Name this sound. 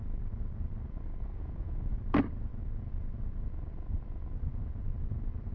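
bird attack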